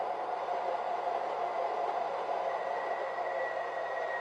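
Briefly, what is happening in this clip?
Several MTH Proto-Sound 3 O-gauge model streetcars running on an MTH RealTrax loop: a steady whirring rumble of motors and wheels on the track.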